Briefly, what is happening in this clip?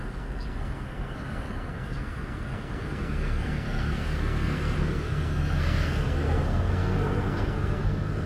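A motor vehicle passes close by.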